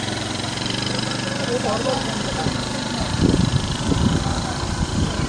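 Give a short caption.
An engine running steadily at idle under faint, indistinct voices.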